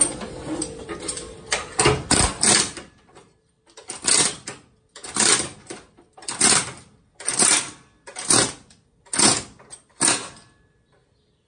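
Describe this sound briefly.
Pneumatic air hammer (air chisel) fired in short bursts against the rusted sheet-metal floor pan to cut it loose. A few irregular bursts come first.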